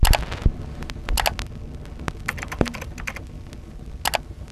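Computer keyboard clicks: about nine sharp, separate taps at uneven intervals, some in quick pairs.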